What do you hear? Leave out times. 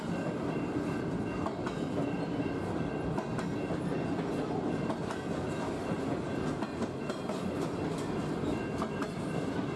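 Double-stack intermodal freight train rolling through a grade crossing: a steady loud rumble of the cars with wheels clicking and clacking over rail joints and the crossing. A steady high ringing tone runs over it.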